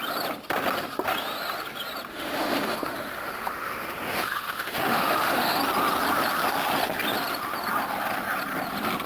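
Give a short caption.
Electric RC short course truck (Team Associated SC10 with a Kyosho Le Mans 240ST brushed motor) running on dirt: the motor, gears and tyres swell and fade in surges with the throttle. Several sharp knocks stand out.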